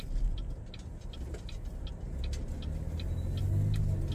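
Car driving, heard from inside: a steady low rumble of engine and road noise that grows louder over the last two seconds or so.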